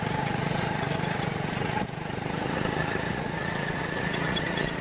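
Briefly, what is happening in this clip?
Small motorcycle engine running steadily while riding along a road.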